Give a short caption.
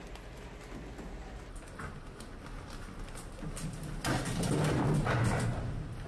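A hinged clear-plastic ramp on a homemade bucket rat trap tipping under a rat and dropping it into the plastic bucket with a clatter.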